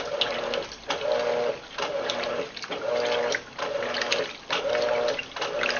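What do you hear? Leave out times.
Electrolux LWI13 washing machine agitating a load of towels in its wash cycle.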